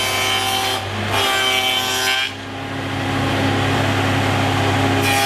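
Table saw with a dado stack running and cutting a dado across a plywood panel: a steady motor hum with the wood being cut. The sound dips briefly about two and a half seconds in and shifts a few times.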